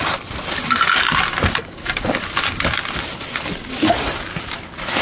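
Thin plastic wrapping rustling and crinkling as it is pulled out of a cardboard box, with scattered light glassy clinks.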